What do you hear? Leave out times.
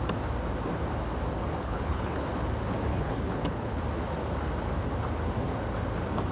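Steady road noise inside a moving car's cabin: a low engine and drivetrain hum under a constant rush of tyre noise.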